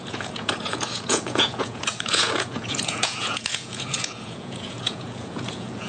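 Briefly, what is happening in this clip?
Close-miked eating of steamed king crab meat: biting and chewing with many irregular crackles and clicks.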